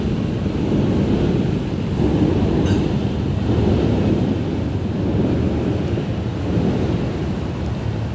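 Steady low rumble of a moving river cruise boat heard from its open deck: wind buffeting the microphone over the ship's engine and water wash. There is a brief click about two and a half seconds in.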